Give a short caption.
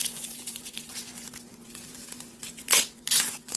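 Packaging being unwrapped by hand.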